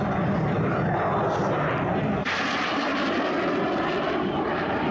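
Jet noise from Aermacchi MB-339 PAN jet trainers flying overhead, their Rolls-Royce Viper turbojets running steadily. About halfway through the sound switches suddenly from a deeper rumble to a higher, hissier jet noise.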